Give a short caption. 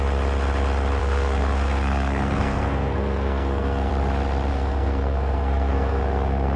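Paramotor engine and propeller running steadily in flight, with wind on the microphone.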